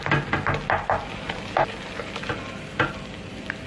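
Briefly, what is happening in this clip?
Hot oil sizzling around whole peeled tomatoes and garlic cloves frying in a stainless steel pan.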